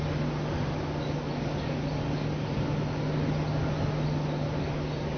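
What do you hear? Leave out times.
Steady low hum over a constant rushing background noise, the ventilation drone of a large gymnasium.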